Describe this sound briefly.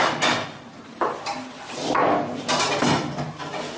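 Foosball table being played: irregular hard clacks and knocks of the rods and plastic player figures, coming in quick clusters with short pauses between.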